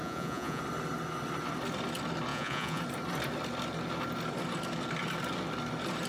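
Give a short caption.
Benchtop drill press running steadily, its bit cutting a hole through a steel rebar rod clamped in a drill-press vise.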